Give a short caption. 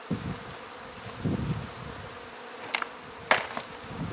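Honeybees from a large, disturbed colony buzzing steadily in the air, with scattered sharp knocks and cracks of old wooden siding boards being pried and pulled off the wall.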